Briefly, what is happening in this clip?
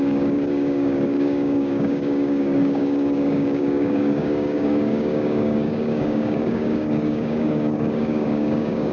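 Motorboat engine running steadily under way, an even hum over wind and water rush.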